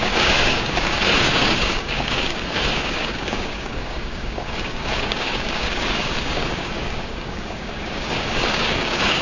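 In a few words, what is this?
rain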